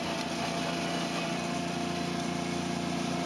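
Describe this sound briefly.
Toro Dingo compact utility loader's engine running steadily while it drives a Harley power box rake, whose spinning roller churns and levels loose gravel.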